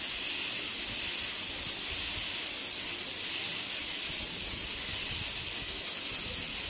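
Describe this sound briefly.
High-speed air-turbine dental handpiece running with its water spray, the bur cutting the labial surface of a model incisor: a steady high-pitched whine that wavers slightly under load, over a hiss.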